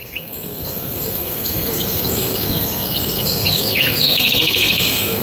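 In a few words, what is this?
birds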